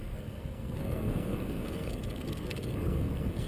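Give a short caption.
Wind buffeting the microphone of a bike-mounted action camera, with tyre and road rumble from a mountain bike riding along a paved bike lane. The rumble swells and fades unevenly.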